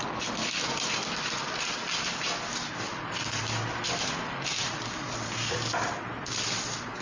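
Scissors cutting through brown pattern paper: a run of uneven snips and paper crackle, with one sharper click about five and a half seconds in.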